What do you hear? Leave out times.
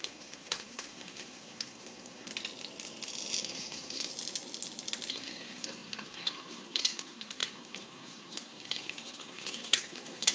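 An egg frying in hot oil in a pan.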